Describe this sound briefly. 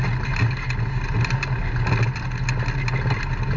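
Off-road vehicle engine running steadily at low speed, a constant low drone, with frequent small rattles and knocks as it crawls over a rough, rutted trail.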